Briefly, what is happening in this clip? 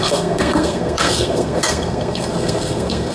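Metal ladle clinking and scraping against a metal cooking pot and a bowl as rice is ladled from the bowl into a pot of boiling water and stirred. The clinks come irregularly.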